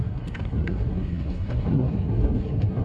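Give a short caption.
Wind buffeting the microphone of a riding road cyclist, over a steady rush of tyre and road noise, with scattered small clicks and rattles.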